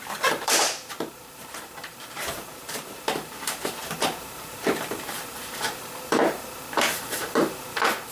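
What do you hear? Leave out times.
Hard plastic toy race-track pieces clicking and clattering as they are unclipped, handled and stacked into a plastic storage crate: irregular sharp snaps and knocks.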